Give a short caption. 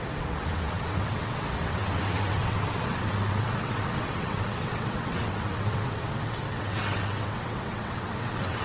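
A steady low background rumble, with a few soft swishes of a knife blade's flat being drawn across a diamond-paste leather strop on a wooden block.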